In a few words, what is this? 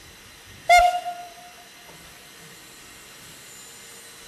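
steam locomotive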